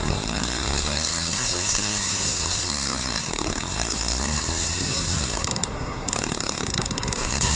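Overhead fishing reel paying out line as the drone flies the bait away, its spool spinning with the ratchet clicker buzzing steadily; the buzz stops briefly about five and a half seconds in and again near the end. Wind noise runs underneath.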